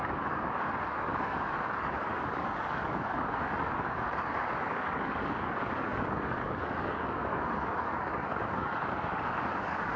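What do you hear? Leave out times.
Steady rush of wind over the microphone and road noise while riding a bicycle, with no clear single event.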